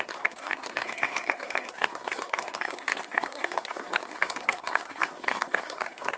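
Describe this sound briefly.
A small crowd applauding, with individual hand claps heard distinctly in a dense, irregular patter.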